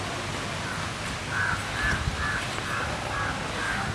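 A bird calling faintly, a run of short, evenly spaced calls at about three a second, starting about a second in.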